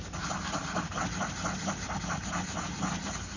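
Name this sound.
pencil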